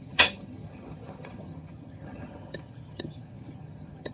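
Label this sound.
knock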